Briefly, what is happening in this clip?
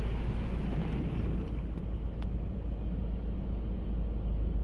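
Ryko Radius HT touchless car wash spraying the car with water, heard from inside the cabin.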